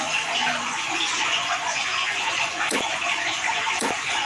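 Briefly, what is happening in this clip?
Steady hiss like running water.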